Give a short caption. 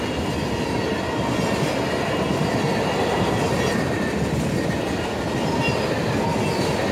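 Freight train tank cars rolling past at speed: a loud, steady rumble of steel wheels on rail, with high ringing tones from the wheels that come and go throughout.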